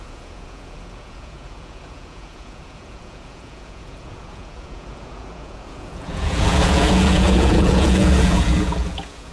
A wharf on Ulleung-do - A Wharf on Ulleung-do
wave action under a crude concrete wharf on a remote island in the East Sea